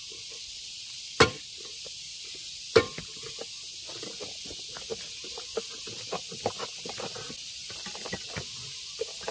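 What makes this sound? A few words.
hammer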